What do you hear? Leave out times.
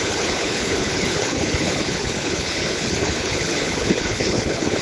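Steady rushing of a fast, rocky mountain river, an even noise with no pitch or rhythm.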